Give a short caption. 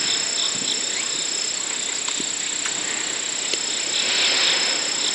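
Insects shrilling in the trackside greenery: two steady high-pitched drones, one higher than the other.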